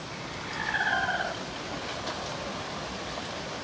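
A rooster crowing once, a drawn-out call of about a second that falls slightly in pitch, over a steady background hiss.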